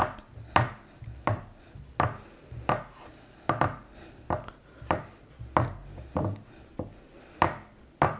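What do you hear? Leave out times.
Hands pressing crumbly shortcrust dough firmly into a metal quiche tin.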